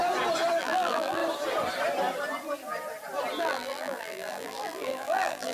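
Several people talking over one another in indistinct chatter, with no single voice standing out.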